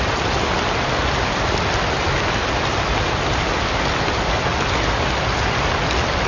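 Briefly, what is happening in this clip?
Steady rain falling: an even hiss sprinkled with many small, sharp drop ticks.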